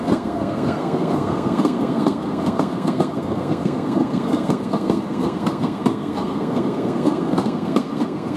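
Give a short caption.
Passenger coaches of a departing steam train rolling past at low speed, their wheels clicking steadily over the rail joints.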